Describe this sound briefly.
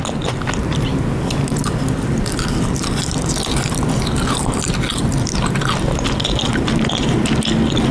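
Close-miked chewing and crunching of candy and sweets.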